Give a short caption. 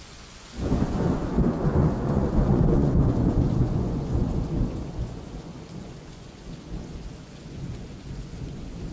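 Thunderstorm.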